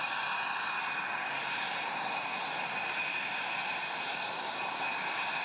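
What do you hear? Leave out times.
Saab JAS 39 Gripen's jet engine, a Volvo RM12 turbofan, whining steadily as the fighter taxis close by.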